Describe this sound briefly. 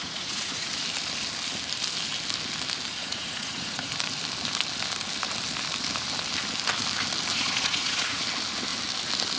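Spice-rubbed lamb chops sizzling on a hot griddle plate over a wood fire, with crackles and pops.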